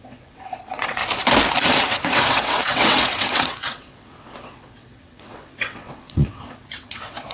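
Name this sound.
chewing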